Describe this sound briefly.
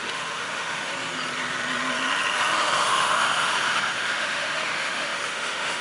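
Model railway train running on its track: a steady whirr and rattle of the locomotive and its string of goods wagons rolling over the rails.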